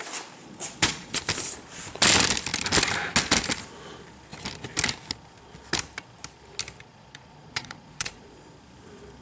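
Handling noise: a rustling scuffle about two seconds in, then a series of sharp clicks and light knocks that thin out towards the end, as the camera is moved and small engine parts and tools are handled.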